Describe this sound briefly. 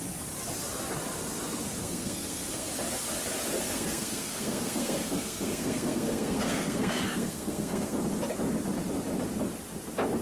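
Steam-hauled train of vintage passenger coaches and a class 52 steam locomotive rolling past close by: a steady rumble of wheels with clicks over the rail joints and a hiss of steam.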